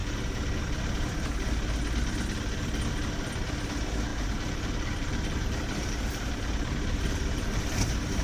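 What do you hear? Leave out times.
A fishing boat's engine running steadily at idle, with a few brief sharp knocks or splashes over it.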